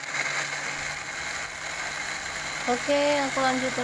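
Small electric blender with a grinder cup running steadily, grinding spice paste; a voice comes in over it near the end.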